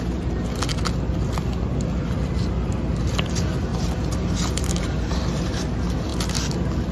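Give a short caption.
Red-footed tortoises biting and tearing at fresh green leaves: irregular crisp crunches and clicks of their beaks through the leaves, over a low steady background rumble.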